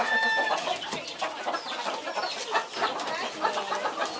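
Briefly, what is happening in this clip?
Many caged roosters and hens clucking and crowing.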